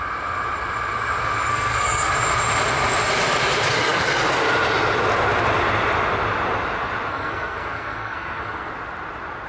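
A yellow rail track-tamping machine travelling past under its own diesel power, with its engine and wheels on the rails carrying a steady whine. The sound grows, peaks about three and a half seconds in as the machine goes by, then fades as it moves away.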